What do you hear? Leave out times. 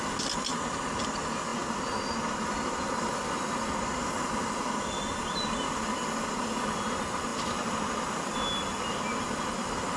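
Gas canister camp stove burning steadily under a pot of water, heating it to the boil.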